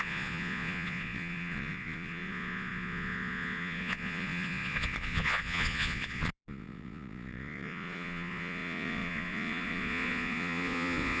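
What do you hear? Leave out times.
Turbocharged snowmobile engine riding under throttle in deep powder, its pitch rising and falling as the throttle is worked.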